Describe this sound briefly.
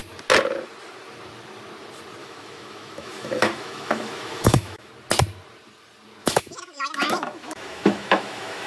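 Pneumatic brad nailer firing into hardwood cabinet panels: about a dozen sharp single shots, some in quick pairs.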